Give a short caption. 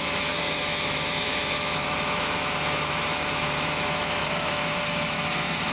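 Fiat 640 tractor's diesel engine held at high, steady revs as it strains to pull a heavily loaded sugarcane trolley through loose cane trash.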